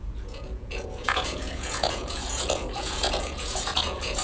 wasserorchester, plumps klavier
H2Orchester des Mobilen Musik Museums - Instrument Plumps Klavier - temporärer Standort - VW Autostadt
weitere Informationen unter